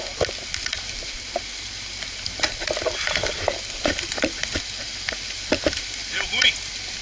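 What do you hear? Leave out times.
Aluminized emergency blanket worn as a rain cape crackling close to the microphone as the wearer moves, with scattered sharp ticks over a steady hiss.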